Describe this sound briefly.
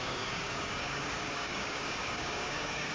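GWS Stearman foam RC biplane in flight, heard from a camera on the model itself. Its electric motor and propeller make a steady hum over constant wind rush.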